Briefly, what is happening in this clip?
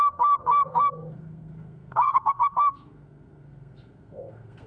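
Zebra doves (perkutut) calling back and forth.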